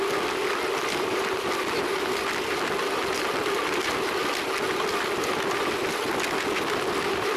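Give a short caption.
Steady wind and road noise from a rear-facing camera mounted on a moving road bike: an even rushing hum with scattered small clicks and knocks.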